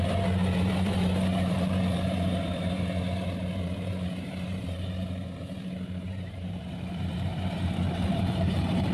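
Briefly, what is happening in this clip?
Rice combine harvester running under load while cutting and threshing.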